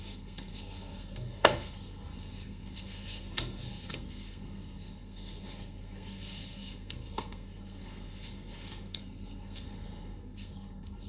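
Kitchen knife shaving strips of white rind off a peeled watermelon: a quick run of short scraping strokes, with a few sharp knocks, the loudest about a second in.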